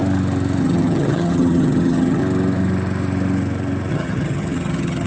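A small engine running steadily at an even speed.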